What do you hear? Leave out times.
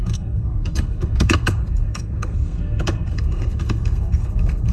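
Small screws being driven into a laptop's metal display hinges with a screwdriver.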